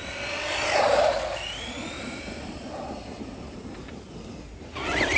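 Electric motor of a Traxxas Stampede RC monster truck whining as it drives, its pitch gliding up and down as the truck speeds up and slows, loudest about a second in. Near the end a low rumble comes in under a fainter whine.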